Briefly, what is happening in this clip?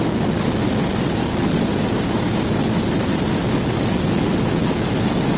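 Steady, even hiss with no distinct taps, knocks or voices.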